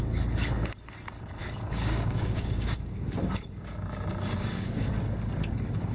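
Fishing boat's engine running steadily with a low drone, wind noise on the microphone, and scattered light clicks; the sound drops briefly about a second in.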